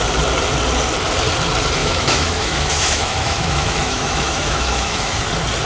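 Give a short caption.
Steady low rumble with a hiss over it from a pan of shredded cabbage and carrots cooking on the stove.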